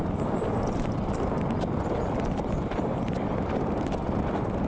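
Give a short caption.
Steady rush of wind on the microphone of a camera riding along on a mountain bike, with many small clicks and rattles.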